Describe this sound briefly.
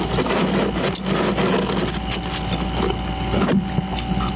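Gloved hands scraping and scooping powdery freezer frost, a dense, irregular crunching and crackling. Under it runs a steady machine hum with a few thin whining tones.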